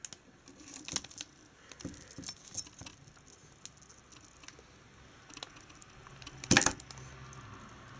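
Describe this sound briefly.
G.Skill Ripjaws X DDR3 memory module being handled and pressed into a motherboard DIMM slot: scattered light clicks and plastic rattles.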